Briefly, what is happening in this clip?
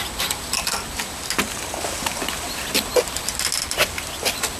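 Steel blade of a NOKS Sapsan knife scraping and clicking in the mortar joint of a brick wall as it is forced and worked in by hand.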